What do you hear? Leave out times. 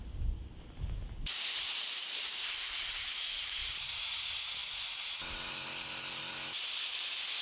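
Hand-held pot sandblasting gun blasting sand onto a steel knife blade.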